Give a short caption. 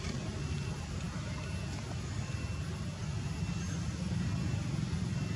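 Steady low outdoor background rumble, with a few faint short high peeps and small clicks now and then.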